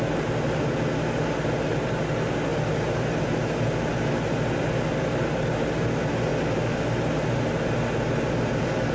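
Whynter ARC-14SH 14,000 BTU dual-hose portable air conditioner running steadily in cooling mode with the fan on full and the compressor running: an even rush of fan air over a steady low hum.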